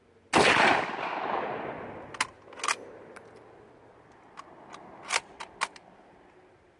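A single shot from a 1927 Mosin-Nagant M91/30 bolt-action rifle firing 7.62×54R, about half a second in, its report rolling away over two or three seconds. Then a run of sharp metallic clicks and clacks as the bolt is worked to eject the spent case and chamber the next round.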